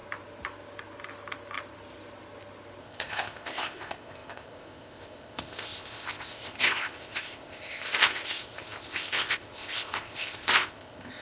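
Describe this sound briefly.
Chunky plastic beads clicking and rattling against each other and the table as they are handled and threaded onto a cord.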